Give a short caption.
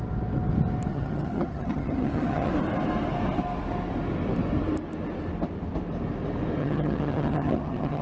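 Two coupled Trenitalia ATR 220 diesel multiple units passing over a level crossing at close range. The diesel engines run and the wheels clack over the rail joints and crossing, with a whine that comes and goes.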